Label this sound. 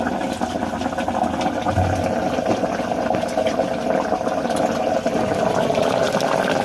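cooking pot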